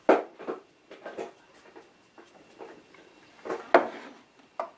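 Scattered clicks and knocks of kitchen items being handled and set down on a countertop, the loudest about four seconds in.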